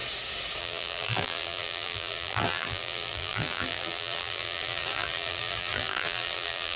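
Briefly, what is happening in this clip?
Chef's knife slicing a red onion on a plastic cutting board.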